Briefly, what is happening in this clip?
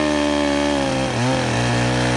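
Large two-stroke chainsaw running at full throttle, cutting through a shagbark hickory log, its engine pitch wavering as the chain loads up in the wood.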